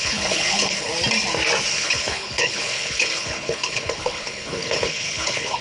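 Pork bones with lemongrass, garlic and chili sizzling in a metal pot while a spatula stirs them, scraping and knocking against the pot with irregular clicks.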